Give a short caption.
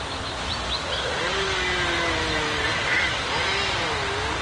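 Backyard outdoor ambience.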